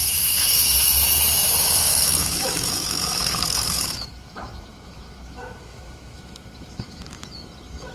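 Steam hissing steadily from a Regner No. 102 live-steam tram, cut off abruptly about four seconds in, then faint scattered ticks and clicks from the stopped engine.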